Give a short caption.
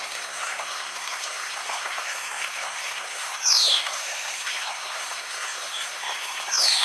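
Steady sound of a trickling stream.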